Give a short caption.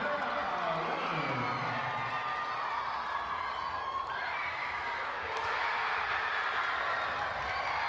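Gym sound of a basketball game in play: sneakers squeaking on the hardwood court and a basketball bouncing, over steady crowd chatter.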